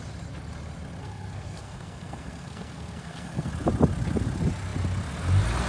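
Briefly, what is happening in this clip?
Toyota 80 Series LandCruiser engine working at varying revs as the four-wheel drive pushes through deep soft sand, its wheels spinning and throwing sand.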